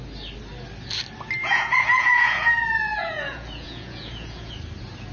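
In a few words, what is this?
rooster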